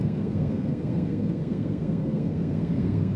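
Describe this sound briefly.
Cabin noise of a Boeing 737-800 on approach, heard from a window seat beside the wing: the steady low rumble of its CFM56-7B turbofan engines and the airflow.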